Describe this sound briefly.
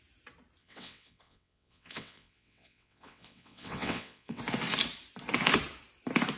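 Shurtape foil duct tape being laid along a duct board seam and rubbed down, with irregular scraping and rubbing strokes of a squeegee and hand across the foil, which seals the heat-activated tape to the seam. The strokes come in clusters.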